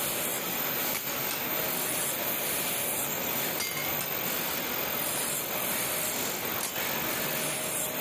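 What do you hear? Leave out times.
Small belt-driven lathe running steadily as a drill in its chuck bores into brass plug pins held in a jig.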